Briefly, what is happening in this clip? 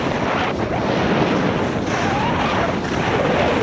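Wind rushing over the microphone of a skier moving downhill, with the hiss and scrape of skis sliding over packed snow, rising and falling with the turns.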